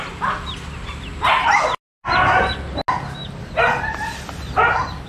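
Dogs barking and yipping in short repeated bursts, about six times.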